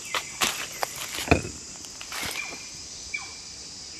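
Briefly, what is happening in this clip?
Footsteps crunching over dry leaf litter with scattered sharp clicks, under a steady high-pitched insect drone.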